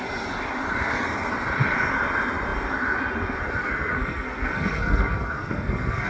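Boeing C-17A Globemaster III's Pratt & Whitney F117 turbofan engines running on the ground: a steady jet whine over a broad rush, with irregular low rumbles.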